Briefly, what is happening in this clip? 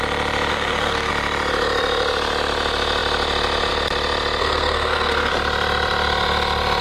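Portable electric air pump running with a steady motor drone, inflating a spearfishing float through a hose.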